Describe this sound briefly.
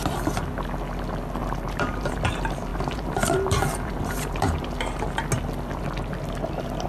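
Metal ladle stirring a thick stew in a stainless steel pot, with irregular sharp clinks and scrapes of metal on metal over a steady low hum.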